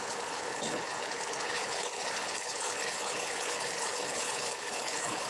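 Dark sauce bubbling and sizzling in a small stainless saucepan on an induction cooktop: a steady crackle. A metal spoon stirring it clinks sharply against the pan three times.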